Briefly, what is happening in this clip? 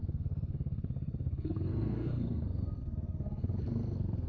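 Motorstar Z250R cafe racer's 250 cc engine running under way, its revs rising and falling several times as the throttle opens and closes.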